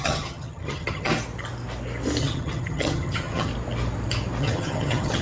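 People eating at a table: chewing and mouth sounds, with a few short sharp clicks of metal chopsticks and spoons against bowls and the pan, the strongest right at the start and about a second in.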